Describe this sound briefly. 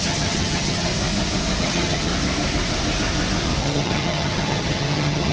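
An Indian Railways diesel locomotive gives a short horn toot.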